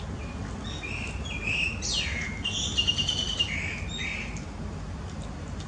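High-pitched animal chirps and squeaks: a string of short calls with a fast, trill-like run of rapid chirps in the middle.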